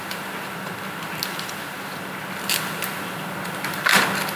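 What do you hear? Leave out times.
Fingernail picking the backing strips off the double-sided tape on a thin plastic calculator keyboard template: a few faint ticks.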